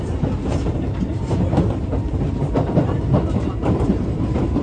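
Running sound inside a Keisei 3400 series electric train car: a steady rumble of the moving train with the wheels clicking and clattering over the rails.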